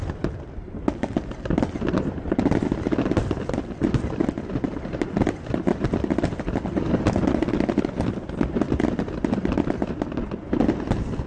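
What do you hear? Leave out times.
Aerial fireworks display: shells bursting in quick succession, a dense run of bangs and crackles over a steady low rumble.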